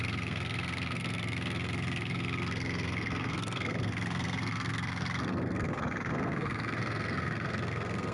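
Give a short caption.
Upright two-cylinder 'dompeng' diesel boat engine running steadily at speed, mixed with water and wind noise.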